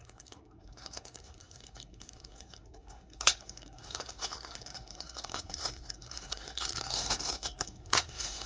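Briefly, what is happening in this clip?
Plastic shrink-wrap crinkling and tearing as it is cut and pulled off a Blu-ray case, with a few sharp clicks among the rustling.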